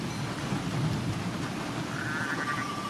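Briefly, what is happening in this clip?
Rolling thunder rumbling low and fading away, with steady rain in the background.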